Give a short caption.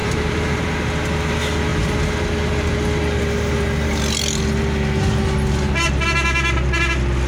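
Hino truck's diesel engine running steadily with road noise, heard from inside the cab while cruising.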